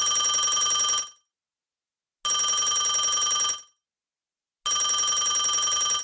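A bell ringing in three rings of a little over a second each, about two and a half seconds apart, each a rapid even trill.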